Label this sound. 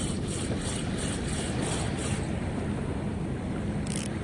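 fishing reel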